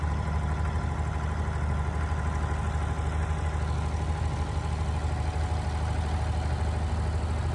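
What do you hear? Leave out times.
Boat engine running steadily under way, heard from on board, a low drone with a few steady higher tones.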